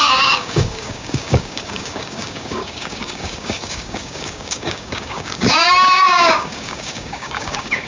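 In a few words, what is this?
lamb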